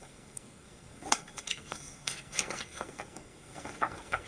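Paper rustling as a picture-book page is lifted and turned: a scatter of faint, short crinkles and crackles starting about a second in.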